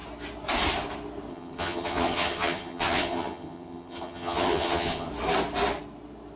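Rustling of a martial-arts uniform and bare feet shuffling on a hardwood floor as a person turns and steps into a new stance, heard as several short, soft swishes.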